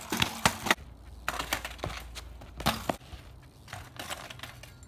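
A BMX bike and its rider crashing onto concrete: a quick string of sharp clattering knocks and scrapes in the first three seconds, then fainter scattered knocks.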